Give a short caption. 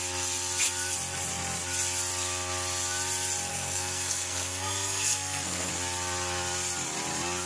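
Backpack two-stroke brush cutter running at high revs while cutting grass, its engine note dipping briefly a few times.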